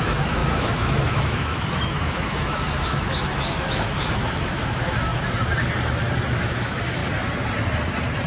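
Sawmill band saw running steadily as a log is fed through it: a continuous machine hum with sawing hiss. About three seconds in, a bird chirps a quick run of about five notes.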